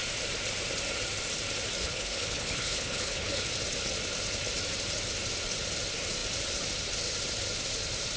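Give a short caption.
Steam hissing steadily as it escapes, with a faint steady tone running under the hiss; it grows slowly a little quieter.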